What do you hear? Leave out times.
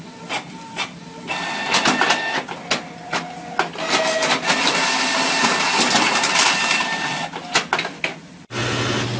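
Inkjet printers running a print job: rapid mechanical clicking from the paper feed and print-head carriage, with a whirring motor whine.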